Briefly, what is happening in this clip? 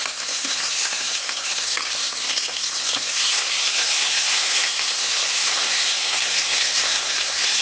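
Pieces of hilsa fish frying in hot oil in a wok: a steady, loud crackling sizzle full of small spits and pops, with more pieces being added along the way.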